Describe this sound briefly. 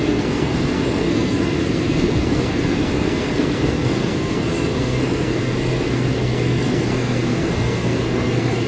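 Cabin noise of a Boeing 777-300ER taxiing, its GE90-115B engines at low thrust.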